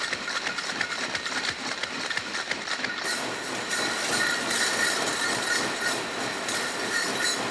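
Can-making machinery pressing and feeding tin-can lids, running with a fast, steady clatter of many small clicks over a faint steady whine. The clatter turns brighter about three seconds in.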